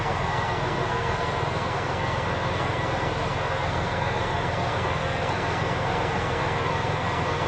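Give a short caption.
Diesel engines of KiHa 261 series limited express railcars running, a steady low hum with a deep tone and overtones.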